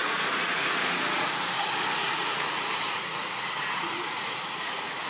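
Steady outdoor background hiss, with a faint short squeak about three and a half seconds in.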